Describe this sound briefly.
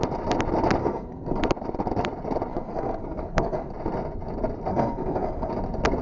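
Bicycle rolling over rough, cracked asphalt: a steady rumble and rattle with many scattered sharp clicks and knocks.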